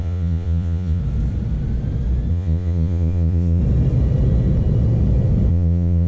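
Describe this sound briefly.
Embraer E175 jet engines spooling up, heard from inside the cabin over a heavy low rumble.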